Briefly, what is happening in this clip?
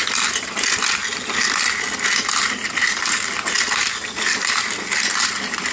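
Glass marbles clicking and rolling through a motor-driven white plastic marble machine.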